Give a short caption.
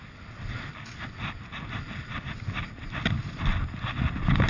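Skis sliding and carving through soft, wet snow, an uneven rushing swish that swells with each turn, with wind buffeting the microphone.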